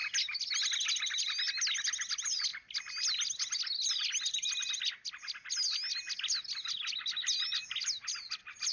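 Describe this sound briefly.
Bird-lure (pikat) recording for small birds: a dense mix of many small songbirds' chirps and calls overlapping without a break. Rapid trills and down-slurred notes.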